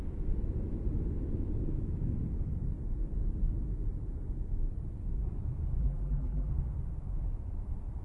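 A loud, steady low rumble with no clear pitch. Near the end a few short, higher tones and clicks come in over it.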